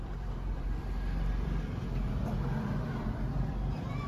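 A steady, low engine rumble, like a vehicle idling close by.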